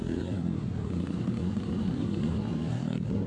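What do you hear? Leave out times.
Yamaha XTZ 250 single-cylinder four-stroke motorcycle engine running.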